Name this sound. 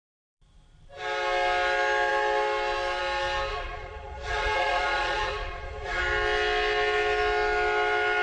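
goal horn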